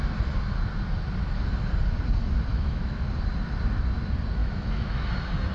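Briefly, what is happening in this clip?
Boeing 757's twin jet engines at takeoff thrust, a loud, steady low rumble as the airliner lifts off and climbs steeply away.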